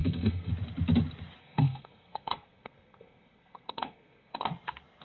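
Typing on a laptop keyboard, a quick run of keystrokes for about two seconds, then a few separate clicks, singly and in pairs, from a computer mouse.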